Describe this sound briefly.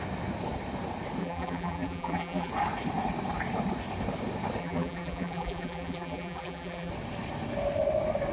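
Rajdhani Express coaches rolling past at speed: a steady rumble and hiss of steel wheels on rails with scattered clicks over rail joints.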